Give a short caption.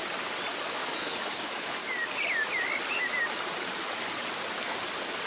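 Steady rushing of stream water.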